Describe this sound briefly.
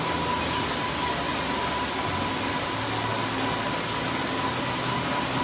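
Window-patching machine for tissue-box blanks running at speed.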